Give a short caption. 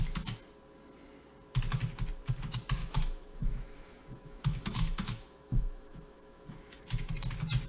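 Typing on a computer keyboard.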